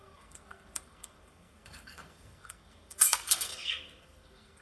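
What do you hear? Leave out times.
A conure gives several short, harsh squawks in irregular bursts, with sharp clicks and taps between them as it feeds at a metal bowl.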